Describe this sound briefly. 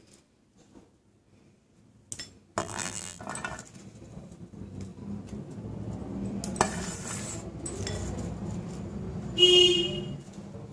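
Fried peanuts being scattered by hand over cooked spinach in a ceramic bowl: scattered light clicks and short rattles after a near-silent start.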